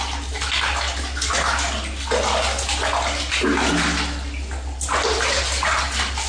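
Water splashing and sloshing in a bathtub in irregular bursts as a baby monkey is bathed.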